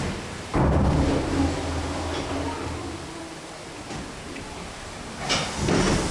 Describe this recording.
Squeaky iron gate with cascading water background